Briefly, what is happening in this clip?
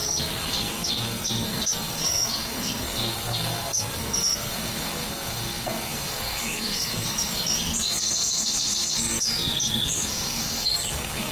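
Birds calling: scattered short, high chirps throughout.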